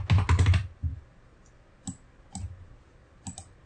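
Computer keyboard typing: a quick run of several keystrokes in the first second, then a few separate single clicks spaced out over the remaining seconds.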